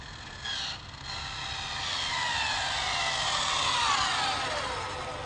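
Arrma Limitless RC speed-run car coasting in with no throttle: its Castle 1650 brushless motor and drivetrain whine, sliding down in pitch as the car slows and getting louder as it nears, over a steady hiss of tyres on asphalt.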